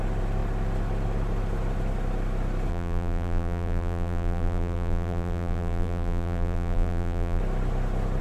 Sound effects > Vehicles
Porsche Cayenne Idling
Recorded from the exhaust from the car, mixed with the recording from the engine.